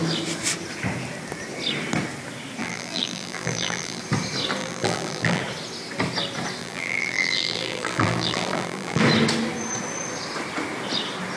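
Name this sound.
ambience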